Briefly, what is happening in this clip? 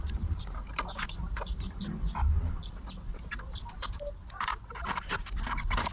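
Small metallic clicks and clinks as gloved hands handle parts at a motorcycle's Tokico front brake caliper.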